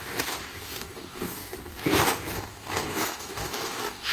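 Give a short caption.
Dry grain feed mix being handled and turned: irregular rustling, crunching scrapes.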